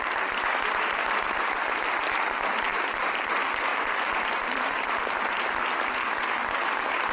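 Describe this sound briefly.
Audience applauding steadily.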